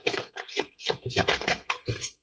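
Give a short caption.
Tarot deck being shuffled by hand.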